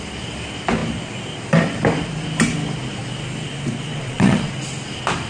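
Light, irregular knocks of a plastic scoop and spatula against a plastic food tub while fruit salad is scooped and mixed, about seven in all, over a faint steady hum.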